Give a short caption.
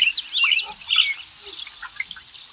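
A chorus of small birds chirping and calling in short, quick notes throughout, over light dripping and splashing of water from a canoe paddle.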